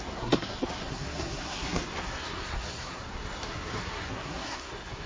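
Wind buffeting the microphone over the wash of sea waves, with a couple of short clicks about half a second in.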